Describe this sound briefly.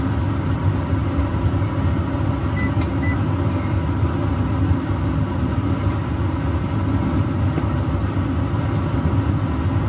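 Kitchen extractor fan running with a steady low hum and rumble.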